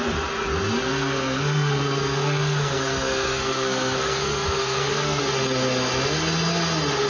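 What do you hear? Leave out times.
Dirt Devil Vision Wide Glide bagless upright vacuum with a 12-amp motor, running loudly and steadily while being pushed back and forth over carpet, its stiff-bristled brush roller beating the pile. A steady motor whine sits over a lower hum that shifts as the machine moves.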